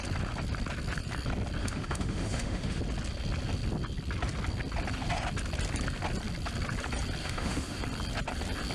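Wind rushing over the action camera's microphone as a mountain bike descends a dirt trail at speed, with frequent clicks and clatter from the bike as it rattles over bumps.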